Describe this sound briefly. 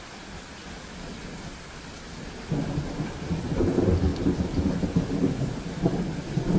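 Thunder rumbling over steady rain.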